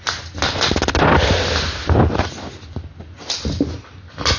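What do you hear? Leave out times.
A puppy scuffling and rubbing about on a laminate floor close by: irregular rustles and light clicks.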